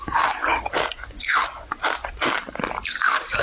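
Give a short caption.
Close-miked chewing and biting of a powder-coated cake: a dense, irregular run of short mouth clicks and smacks.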